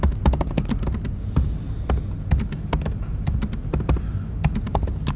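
Typing on a computer keyboard: a quick, uneven run of key clicks, several a second.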